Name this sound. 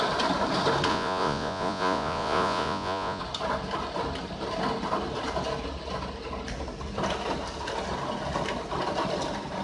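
rain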